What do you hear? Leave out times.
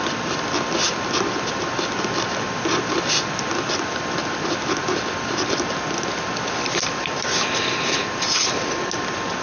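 Pen writing on lined spiral-notebook paper, close to the microphone: soft scratching strokes.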